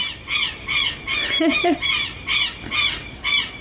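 Southern lapwings (quero-quero) giving a rapid run of harsh, repeated squawking calls, about three a second. These are alarm calls at a small dog that has come onto their lawn.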